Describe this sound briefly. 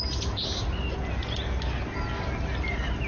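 Birds chirping over a steady low outdoor rumble.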